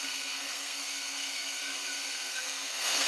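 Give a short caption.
Angle grinder running against steel bars, grinding off forge scale before forge welding.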